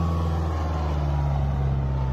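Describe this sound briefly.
Kubota MU4501 tractor's four-cylinder diesel engine running steadily under heavy pulling load as it drags a disc harrow with its front wheels lifted.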